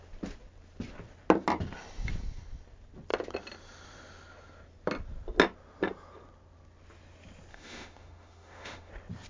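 Hand tools being picked up and set down on a workbench: several sharp knocks and clinks of tools against wood and each other, loudest about one and a half and five and a half seconds in.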